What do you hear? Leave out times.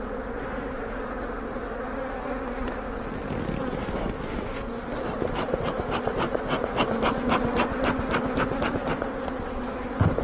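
Honeybees of an opened hive buzzing in a steady hum.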